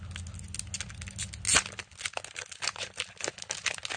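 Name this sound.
foil wrapper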